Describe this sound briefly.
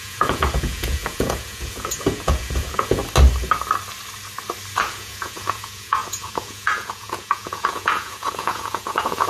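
A few mixed peppercorns being crushed with a wooden pestle in a wooden mortar: a run of sharp knocks and cracks.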